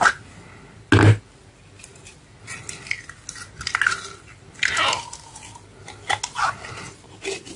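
Clear plastic slime jar being handled and opened, with irregular clicks and crackles of the plastic container and of the slime inside as it is worked loose. The loudest is a sharp snap about a second in.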